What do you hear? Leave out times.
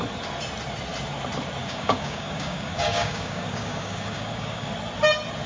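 Steady traffic noise with a low engine hum, broken by a few short vehicle-horn toots.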